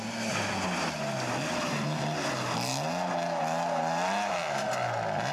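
BMW E36 3 Series rally car engine under hard throttle, its note climbing and dropping several times through gearshifts and lifts, with a hiss of tyres throwing spray on wet tarmac.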